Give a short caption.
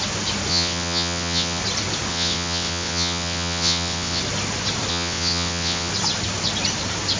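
Eurasian tree sparrows chirping.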